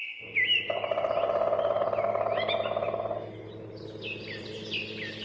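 Birds chirping in quick, repeated short calls that sweep up and down, over a steady low hum. A noisy mid-pitched rushing layer underneath stops about three and a half seconds in, leaving the chirps denser and the hum steady.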